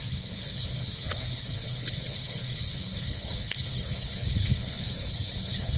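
Steady high-pitched insect chorus over a low rumble, with three sharp clicks between about one and three seconds in.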